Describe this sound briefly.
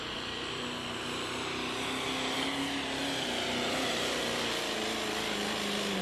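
Ford Super Duty's 6.7 Power Stroke turbo-diesel V8 held near full throttle while it drags a weight-transfer pulling sled.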